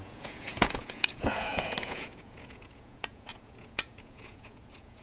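Screwdriver working at the buttplate screw of a wooden AK-47 buttstock, with knocks from handling the stock: a few sharp clicks, about a second of scraping, then scattered ticks. The screw is on tight.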